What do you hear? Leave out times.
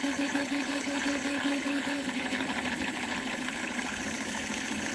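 Scratch-built RepRap Prusa i3 3D printer printing: its stepper motors whine in shifting pitches as the print head and bed move.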